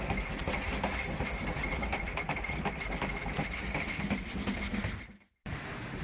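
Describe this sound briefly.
Narrow-gauge passenger train's wheels clattering and clicking over the rail joints, with the cars rattling.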